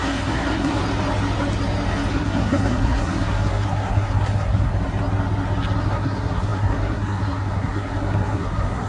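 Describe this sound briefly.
Chevrolet Avalanche's V8 engine idling steadily, a low even hum.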